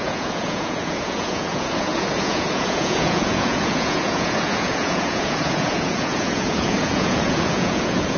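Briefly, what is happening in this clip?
Small sea waves breaking and washing up a sandy shore: a steady surf that swells and eases slowly in loudness.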